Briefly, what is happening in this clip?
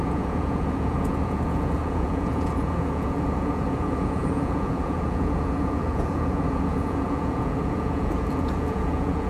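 Steady engine and airflow drone heard inside a passenger airliner's cabin in flight, with a constant low hum underneath.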